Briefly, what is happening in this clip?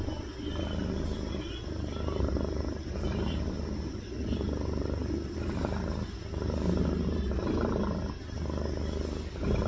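Domestic cat purring faintly while being stroked, a low rumble that swells and eases with each breath.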